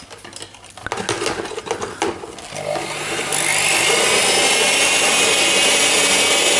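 A few clicks and knocks, then about three seconds in a Siemens electric hand mixer starts and runs steadily with a whir, its beaters whipping cream in a plastic bowl.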